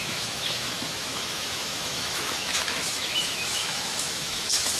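Steady outdoor background hiss with a few faint ticks and a brief high chirp about three seconds in.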